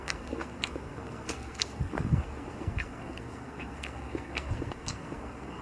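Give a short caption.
Close-up eating sounds of jajangmyeon black bean noodles.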